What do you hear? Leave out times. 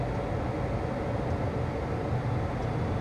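Steady cockpit noise of a Beechcraft Premier 1A business jet on final approach: the running of its twin Williams FJ44 turbofans and air rushing past the airframe.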